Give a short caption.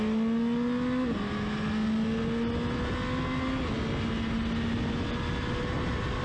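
Suzuki GSX1300R Hayabusa's inline-four engine at full throttle, heard on board.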